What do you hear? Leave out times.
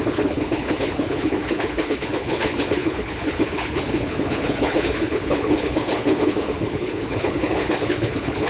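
ICF passenger coaches of an Indian Railways express running at speed, their wheels clicking over the rail joints under a continuous rumble from the track.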